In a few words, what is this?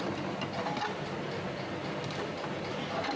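toy kitchenware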